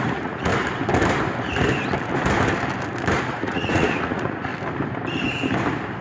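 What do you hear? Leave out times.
Fireworks: many rockets bursting and crackling without a break.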